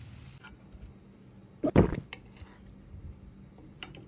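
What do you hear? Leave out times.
A few scattered knocks and light clicks.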